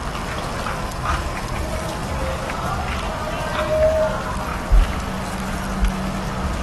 Poznan, Mateckiego Street, parking lot - sizzle of electric cables at the pylon
as soon as the air gets damp the wiring at the high voltage pylon starts to sizzle and crackle.